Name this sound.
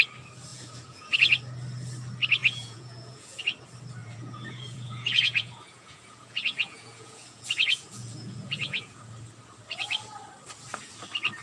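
myna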